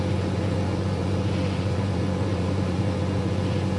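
Microwave oven running while heating a bowl: a steady electrical hum with fan noise over it.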